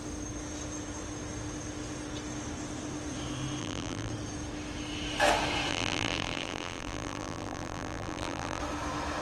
Soundscapes > Urban
Roma Rooftop EarlyMorning june2025 4
Morning (7.30AM) on the rooftop of the Swiss Institute, Roma, june 2025. Some birds : seagulls, swifts and parrots. Movements of a crane in the nearby construction site, jackhammers. General rumble of the city, distant traffic. An air conditioner until +/- 5'. Sur le toit de l'Istituto Svizzero de Rome le matin (7h30), juin 2025. Quelques mouettes, martinets, perruches. Les mouvements d'une grue, sur le site d'un chantier tout proche, ainsi que des marteaux-piqueurs. Bruit de fond de la ville et trafic distant. Ron-ron d'un climatiseur jusqu'à env.5mn.
air-conditioner, ambiance, birds, cityscape, construction, crane, crows, field-recording, istituto-svizzero, italia, Italie, jackhammer, morning, parakeet, parrot, Roma, rooftop, seagull, swift